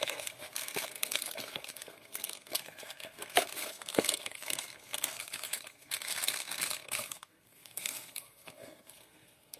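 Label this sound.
plastic bag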